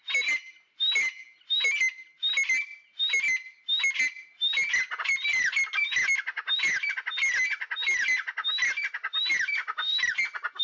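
Female grey francolin (teetar) calling: a steady run of repeated calls, about three every two seconds. Each call is a short high note followed by lower, falling notes.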